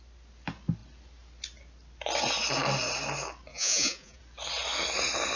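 Snoring, as of a child who has dozed off: a few faint clicks, then two long snores with a short puff of breath between them.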